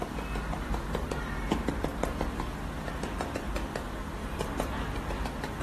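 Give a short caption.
Paintbrush dabbing acrylic paint onto a canvas.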